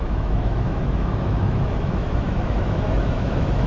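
Steady road and wind noise of a car moving along a road, heard from inside the vehicle.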